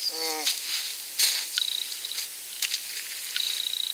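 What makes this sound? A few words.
bird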